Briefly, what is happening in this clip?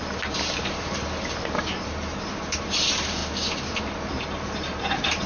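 Ornate uromastyx lizard eating from a bowl of dry seed and lentil mix: irregular crunching and rattling of hard seeds, with a few sharp clicks.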